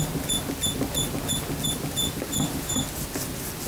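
Foam sponge brush rubbing on the plastic clock frame as Mod Podge glue is spread in quick strokes, giving a faint, high squeak about three times a second.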